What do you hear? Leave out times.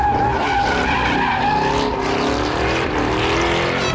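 A car doing a burnout. Its spinning tires squeal in a steady high note while the engine runs at high revs, its pitch rising and falling.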